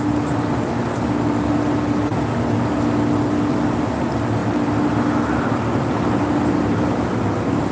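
A steady mechanical hum and rushing noise, with a low tone that breaks off and comes back every second or so.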